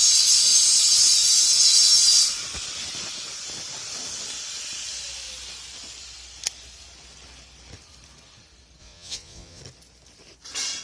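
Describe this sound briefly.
Electric grinder grinding steel.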